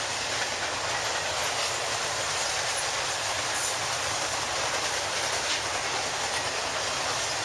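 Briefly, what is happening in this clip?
Double-stack intermodal freight train rolling past: a steady noise of steel wheels on the rails, with a few faint clicks.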